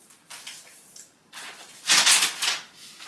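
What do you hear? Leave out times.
Rustling of a papery protective wrap as it is unfolded and pulled off a new laptop. It comes in several short bursts.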